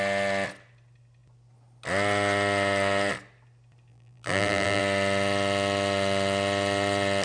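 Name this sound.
desoldering gun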